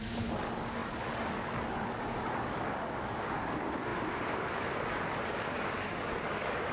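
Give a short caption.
FPV drone's electric motors and propellers humming at a steady pitch, picked up by the onboard camera.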